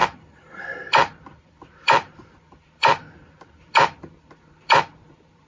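Sharp, evenly spaced clicks, about one a second, seven in all, each with a short ringing tail.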